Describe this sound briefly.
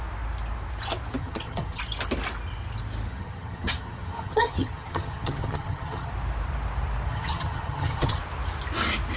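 A black vulture bathing in a shallow plastic kiddie pool: irregular splashes and drips of water as it dips and moves in the water.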